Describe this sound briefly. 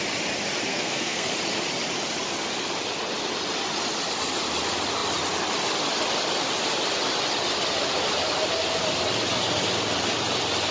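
Waterfall plunging into a rock pool: a steady rush of falling water.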